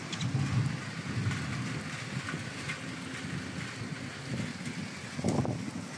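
Water running and splashing over wet, waterproof-coated concrete roof tiles: a steady rain-like wash, with a low rumble on the microphone.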